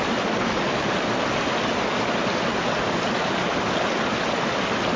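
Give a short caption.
Small rocky stream running and splashing over stones in a steady rush of water.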